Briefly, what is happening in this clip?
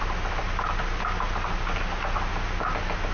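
Typing on a mechanical keyboard with silent red switches that have been lubed and fitted with light SPRIT 20CN 25S springs (20 g actuation, 25 g bottom-out).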